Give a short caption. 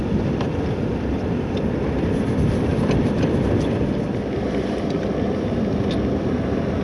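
Steady rumble of a vehicle driven on a dirt road, heard from inside the cab: tyres on the gravel surface and the engine running.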